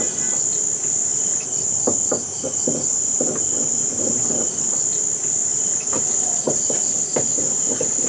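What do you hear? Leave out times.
Crickets trilling steadily and high-pitched, with scattered light crackles and clicks from the cooking underneath.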